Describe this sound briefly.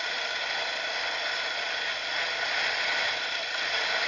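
Dirt bike engine and drivetrain running at a fairly steady pitch while riding singletrack.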